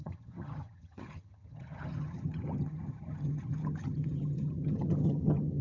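A fishing boat's engine running with a steady low rumble, with a few knocks. The sound drops almost to nothing for about half a second near the start, then the engine carries on.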